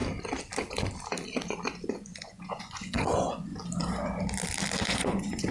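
Close-miked eating of a big turkey shawarma: small wet mouth ticks and chewing, then a bite with the loudest crunch of the wrapper about four and a half seconds in.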